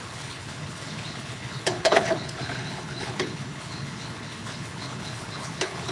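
Egg and bread frying in a grill pan with a steady sizzle, while a spatula scrapes and knocks against the pan a few times, about one and a half seconds in, again a little later and near the end.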